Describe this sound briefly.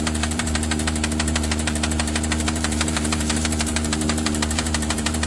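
Forestry machine's engine running steadily under a harvester head at work.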